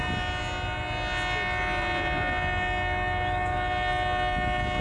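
A boat's horn sounding one long, steady blast of about five seconds: a chord of several tones, over a low rumble.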